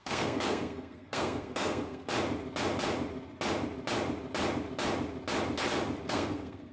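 Rapid gunfire at an indoor shooting range: about fifteen sharp shots over six seconds, two to three a second at an uneven pace, each ringing on in the room.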